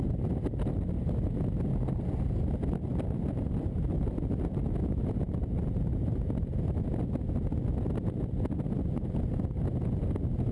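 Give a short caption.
Indian V-twin motorcycle cruising steadily at highway speed, heard from the handlebar as a loud, even rush of wind on the microphone mixed with the engine's low drone.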